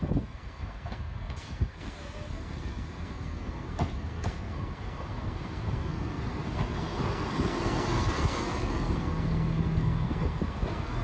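CrossCountry Class 170 Turbostar diesel multiple unit passing close along the platform. Its diesel engines and its wheels on the rails grow steadily louder as the carriages come alongside.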